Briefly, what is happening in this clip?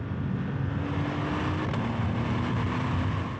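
2026 Porsche 911 Turbo S (992.2) twin-turbo flat-six running hard on a race track through its titanium exhaust. The engine note climbs in pitch and drops back several times.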